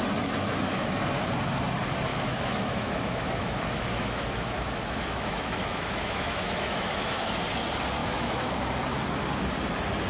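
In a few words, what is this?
tram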